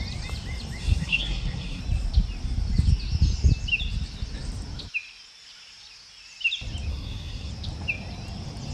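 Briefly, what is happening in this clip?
Outdoor ambience of small birds chirping, many short chirps repeating throughout, over a low rumble.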